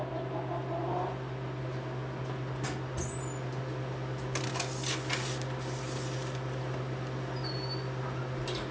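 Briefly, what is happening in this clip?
Harvest Right freeze dryer running in pre-freeze with a steady hum, while metal trays are slid into its chamber with a few clinks and rattles.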